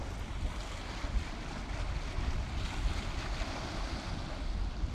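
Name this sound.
waves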